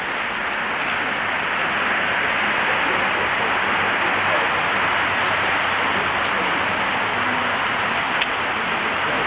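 Steady hiss of an old analogue videotape recording with faint hall room tone, and a thin high whine through the middle; no bow release or arrow strike.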